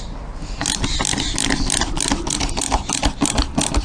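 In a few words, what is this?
screwdriver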